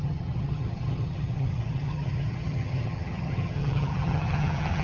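A vehicle engine running with a steady low rumble, joined about three and a half seconds in by a rise of higher-pitched noise.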